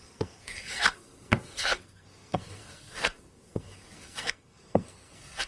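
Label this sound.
putty knife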